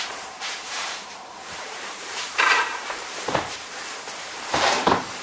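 Rustling and soft knocks as a person sits down at a table and handles things on it, with the loudest bumps about two and a half and four and a half seconds in.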